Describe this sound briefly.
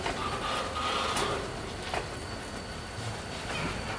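Freight train of log-loaded bulkhead flatcars rolling past close by: a steady rumble of steel wheels on rail.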